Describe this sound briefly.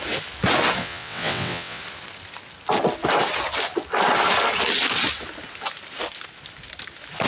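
A long-pole harvesting sickle working in an oil palm crown: bouts of tearing, crackling noise as it pulls against the frond and bunch stalks.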